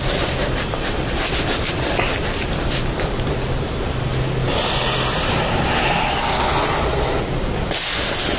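Handwriting on paper: faint short scratches of the writing tip, with a longer rubbing stretch midway and a louder brief scrape near the end.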